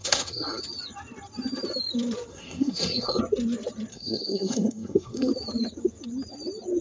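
Domestic pigeons cooing in a loft, several birds' low coos overlapping one after another. A short high chirp repeats about once a second, and there are a few sharp clicks.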